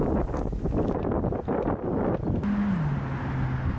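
Wind buffeting the microphone outdoors, gusty and uneven, then steadier after a cut about two-thirds of the way through, with a faint low hum that drops in pitch near the end.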